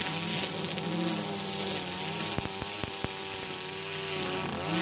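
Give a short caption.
Husqvarna 542RBS 42cc two-stroke backpack brush cutter running at full throttle on a 2.2 mm nylon line, cutting thick grass. Its engine pitch dips and recovers several times as the line loads up in the grass, over a steady high hiss.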